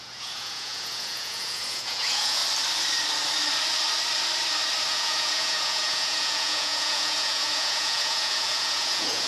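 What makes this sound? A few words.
RC car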